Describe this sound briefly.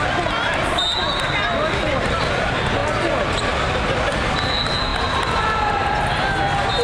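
Din of a large hall full of volleyball courts: steady chatter of voices and play.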